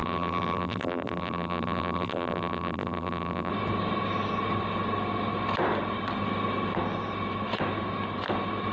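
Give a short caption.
Kitchen knife cutting potatoes and onion on a wooden cutting board.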